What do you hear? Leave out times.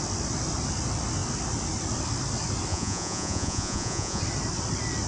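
Steady high-pitched chorus of night insects, over a steady low rumble.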